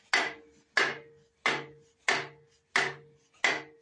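An orange mallet striking the helical timing gear on a Case 207D diesel engine's timing plate: seven evenly spaced blows, about one and a half a second, each with a short metallic ring, tapping the gear home onto its shaft.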